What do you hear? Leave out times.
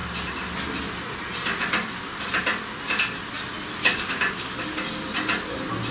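Eurasian blue tit tapping its beak on the wooden perch: irregular light ticks.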